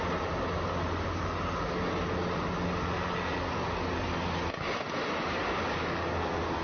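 Loud, steady engine noise with a constant low drone, holding level while the locomotive drops from the bridge.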